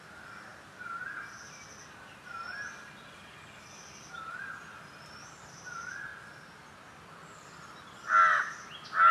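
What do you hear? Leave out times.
Birds calling.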